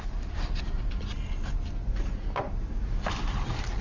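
A few light knocks and handling noises as cardboard shock-absorber boxes are moved about, over a steady low hum.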